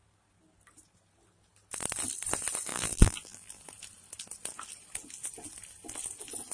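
Chopped onions and curry leaves frying in hot oil in a steel pan, sizzling and crackling. The sizzle starts suddenly about one and a half seconds in, with one sharp pop a little later, then goes on as a steadier crackle with scattered pops.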